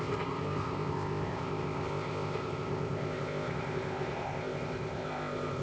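Honda CB550F's air-cooled inline-four engine running at a steady cruising speed, holding an even pitch.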